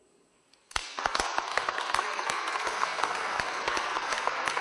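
An audience breaks into applause about a second in, many hands clapping steadily.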